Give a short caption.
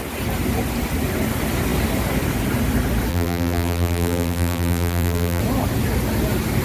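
Farm tractors and utes driving past slowly in a line, their diesel engines running steadily under the constant hiss of heavy rain.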